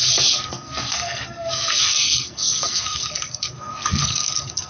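A hand mixing mashed boiled jackfruit and gram flour in a steel bowl: soft, wet squishing and rustling, with a few light taps.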